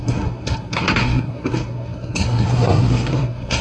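A person slurping and chewing noodles close to the microphone: irregular wet clicks and smacks, with one longer slurp from about halfway to near the end.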